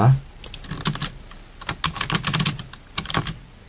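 Computer keyboard being typed on: a short run of irregular keystrokes lasting about three seconds, as a single short word is typed in.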